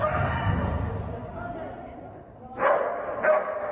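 A dog barking twice in quick succession, about three seconds in, the two barks loud and sharp.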